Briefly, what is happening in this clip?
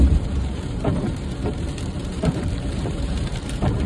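Rain on a car's windshield heard from inside the cabin while driving on a wet road, over a steady low road-and-engine rumble.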